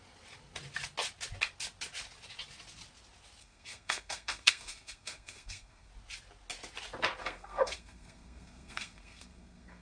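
A deck of tarot cards shuffled by hand, making several bursts of quick soft clicks and slaps, then a card laid down on the desk near the end.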